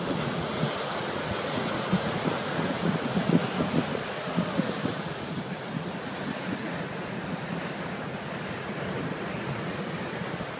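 Ocean surf breaking and washing over a rocky shore: a steady rushing hiss of waves. Wind buffets the microphone in gusts, most about two and a half to four and a half seconds in and again near the end.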